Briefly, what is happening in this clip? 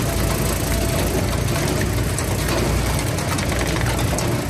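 Engines of Eastonmade hydraulic wood splitters running steadily, with occasional sharp cracks of wood splitting.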